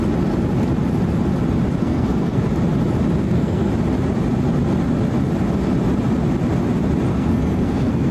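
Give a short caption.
Steady jet airliner cabin noise in flight: a constant low rush of engines and airflow, with a few faint clicks along the way.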